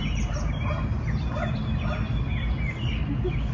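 Scattered short bird chirps, several a second at irregular spacing, over a steady low outdoor rumble.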